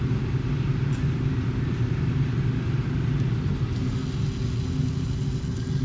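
Steady low mechanical drone of a running motor, even in level with a constant low hum.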